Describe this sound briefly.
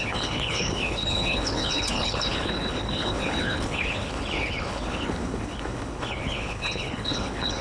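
Several wild birds calling and chirping over a faint outdoor background.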